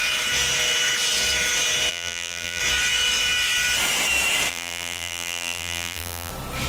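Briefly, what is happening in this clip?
Small 12V DC motor driving an exoskeleton arm's crankshaft mechanism, running steadily with a whine.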